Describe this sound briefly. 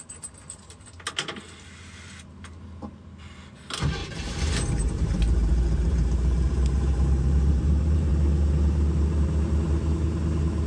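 Keys jangling and clicking in the ignition.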